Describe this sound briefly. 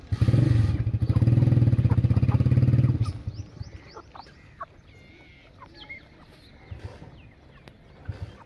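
An engine runs loudly in two stretches.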